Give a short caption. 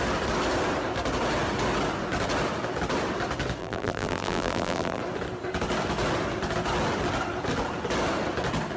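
Toyota Supra MK4's 2JZ inline-six held at high revs with a rapid, unbroken string of loud exhaust bangs and crackles, and smoke or flame coming from the exhaust.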